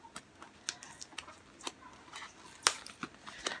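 Scattered light clicks and ticks from hands working at a new bath mat's attached tag, trying to tear it off; one sharper click about three seconds in.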